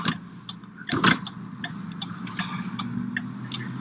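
Light clicks and ticks inside a car cabin: two sharper clicks, one at the start and one about a second in, then scattered faint ticks over a faint low hum.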